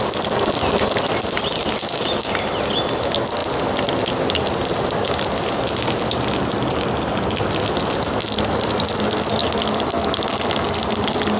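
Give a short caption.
Meat sizzling and crackling on the grill plate of an electric 2-in-1 hotpot and grill cooker. The sound changes from stretch to stretch.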